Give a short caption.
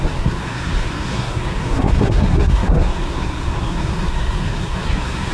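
Engine of a truck-mounted crane running steadily with a low rumble during a lift.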